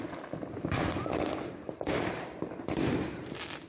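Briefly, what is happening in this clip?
Aerial fireworks bursting overhead.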